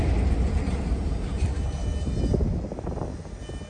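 Diesel locomotives under power, a low engine rumble that is loudest at first and eases off about three seconds in as the container cars roll by. A few faint high squeals come partway through.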